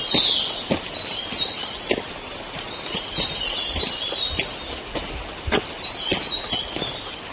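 Footsteps crunching on a dirt forest trail at walking pace, faint, with small birds chirping high in the background.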